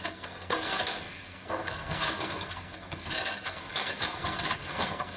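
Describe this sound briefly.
Komatsu hydraulic crawler excavator working rock: the diesel engine runs steadily while the steel bucket scrapes and clatters among large boulders.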